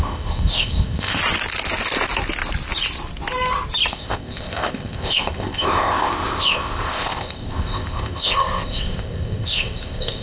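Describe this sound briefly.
Birds calling outdoors.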